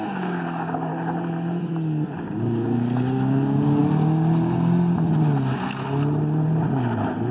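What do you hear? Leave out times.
Subaru Impreza rally car's flat-four boxer engine revving hard, its pitch climbing and falling again and again as it accelerates, changes gear and lifts off through tight turns.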